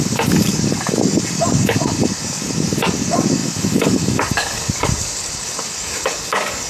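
Knife cutting cauliflower into florets by hand: irregular crisp crunches of the stalks and a dozen or so sharp clicks of the blade, with a steady high insect drone behind.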